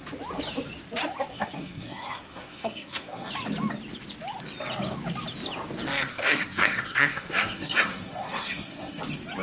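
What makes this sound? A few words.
rain, poultry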